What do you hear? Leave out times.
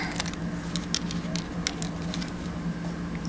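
Scattered light clicks and taps of plastic Breyer model horses and toy stable pieces being handled and moved on a surface, over a steady low hum.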